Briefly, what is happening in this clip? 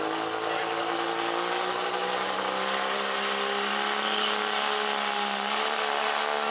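Diesel Dodge Ram pickup engine at full power dragging a pulling sled.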